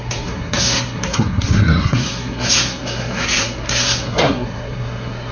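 Hand rubbing strokes across a plywood tabletop: several short, soft swishes at uneven intervals over a steady low hum.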